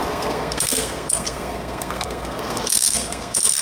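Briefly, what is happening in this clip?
Compact ratcheting lever chain hoist being cranked to lift a drill press table: the ratchet pawl clicks over and over as the lever is worked, with a few louder knocks later on.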